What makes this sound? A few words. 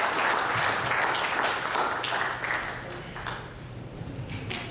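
applause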